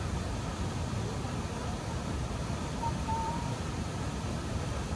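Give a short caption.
Large waterfall plunging into its pool: a loud, steady rush of falling and churning water, heaviest in the low end.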